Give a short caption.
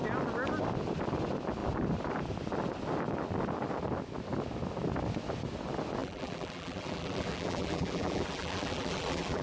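Strong wind buffeting the microphone over the steady rush of a flood-swollen river and water pouring over a low dam's spillway, the wind coming in uneven gusts.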